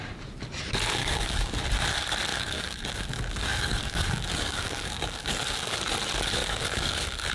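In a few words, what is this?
cling film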